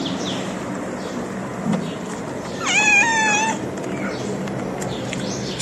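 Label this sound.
cat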